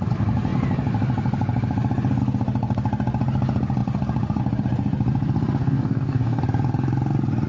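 Motorcycle engine running steadily close by, its firing coming as a fast, even putter.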